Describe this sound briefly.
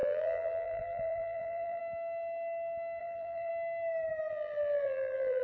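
Civil-defence warning siren of a public alarm system sounding on test.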